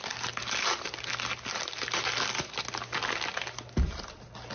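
Paper bag of granulated sugar crinkling and rustling as it is tipped and shaken empty over a bowl, with a low thump about four seconds in.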